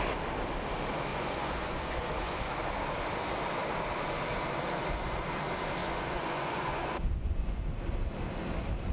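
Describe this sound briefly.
Jet engines of a Swiss Airbus A320-family airliner running at taxi power: a steady whine over a rushing engine noise.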